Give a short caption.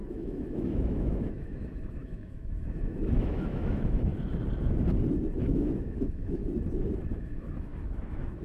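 Wind buffeting the camera microphone in paraglider flight.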